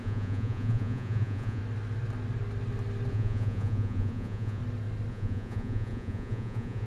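An engine running steadily at idle, a low even hum, a little softer near the end.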